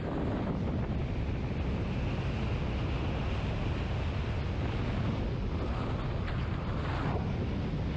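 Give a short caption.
Heavy wind noise on the microphone from the rush of air in fast flight under a paraglider wing: a loud, steady rushing, swelling and easing with gusts.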